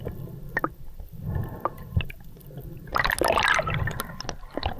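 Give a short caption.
Water sloshing and gurgling around a freediver's camera in irregular bursts, over a steady low rumble.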